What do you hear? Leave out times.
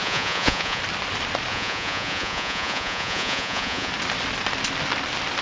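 Steady rain falling, with a few sharp knocks and thumps from things being handled in the car's back seat.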